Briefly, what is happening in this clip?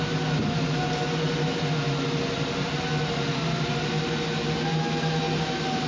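Steady machinery hum with a constant drone and a slowly wavering higher tone.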